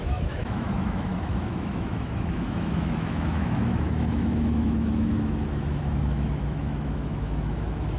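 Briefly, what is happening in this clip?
Cars driving past at low speed.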